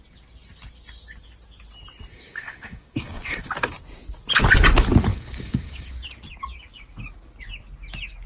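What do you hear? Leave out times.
A flock of young chickens clucking and chirping.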